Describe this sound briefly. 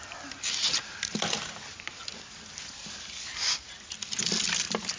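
Handling noise of a jointed hyena puppet being set down and arranged on a lectern: scattered knocks and clicks of its parts with light rustling.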